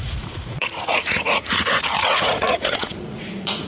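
Wind rumbling on the microphone, then a dog barking in a quick, irregular run of short barks for about two seconds, starting about a second in.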